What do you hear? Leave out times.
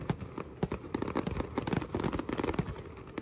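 A fireworks display: aerial shells and ground effects going off in a dense, continuous run of bangs and crackling, with a few louder swells along the way.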